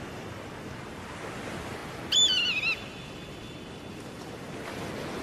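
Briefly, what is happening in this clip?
Eagle calling.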